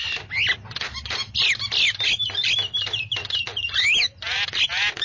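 Javan mynas calling noisily: a rapid, unbroken jumble of harsh squawks, clicks and whistled notes that slide up and down. It is a lure recording played to draw wild mynas in.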